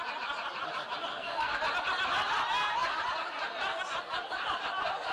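An audience laughing, with several voices talking over each other.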